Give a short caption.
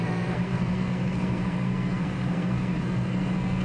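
An engine running steadily.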